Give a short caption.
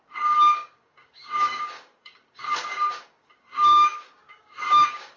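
Angle grinder with a flap disc grinding the steel knife blade.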